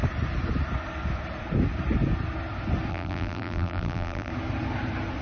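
A train rumbling past and dying away, with wind buffeting the phone's microphone.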